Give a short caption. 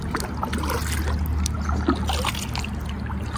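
Kayak paddle strokes in calm river water, with short irregular splashes and water dripping off the blades.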